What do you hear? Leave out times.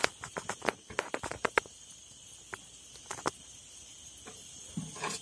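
Close handling noise.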